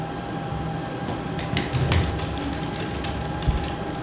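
Steady mechanical room hum with a thin steady whine running through it, a few light clicks and a soft low thump near the end.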